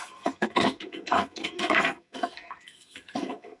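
Small plastic bottles of diamond-painting drills clicking and knocking against each other and the tabletop as they are gathered and shuffled by hand, in quick irregular clatters that are busiest in the first two seconds and thin out later.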